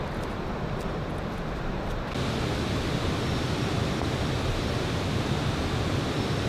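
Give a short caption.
Steady rushing of water.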